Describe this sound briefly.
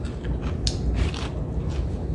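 Chopsticks clicking and scraping against a ceramic plate as food is picked up, with chewing.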